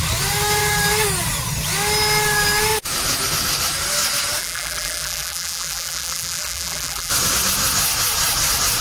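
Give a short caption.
Electric angle grinder with a sanding disc running and sanding a knife's wooden handle.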